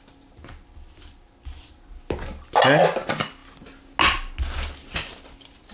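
Handling noises at a table: light scattered clicks and rustles, with one sharp knock about four seconds in as something is set down.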